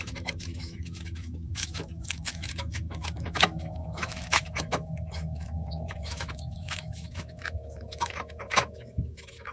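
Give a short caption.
Scattered metallic clicks, taps and rattles of a CV axle and hand tools being handled as the axle is fitted into the front wheel hub.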